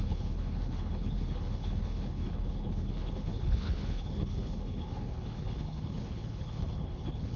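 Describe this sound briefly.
Route bus running on the road, heard inside the passenger cabin.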